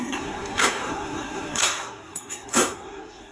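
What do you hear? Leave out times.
A hand-forged chopper knife chopping into a wooden board clamped in a bench vise.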